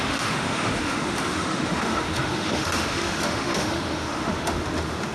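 Steady rushing noise inside a C-5A's fuselage, with scattered sharp knocks and clanks, about half a dozen, as someone climbs up through the structure to the flight deck.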